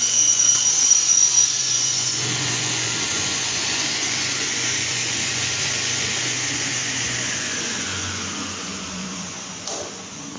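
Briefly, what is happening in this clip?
Sliding-table panel saw (Y 45-2) running steadily with a low hum.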